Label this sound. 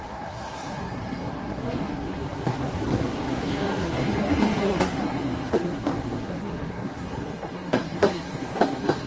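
passenger train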